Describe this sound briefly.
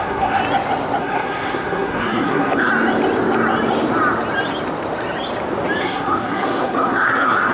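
Waterfowl calling at intervals among many short chirps from small birds.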